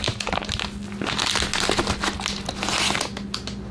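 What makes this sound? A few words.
foil wrapper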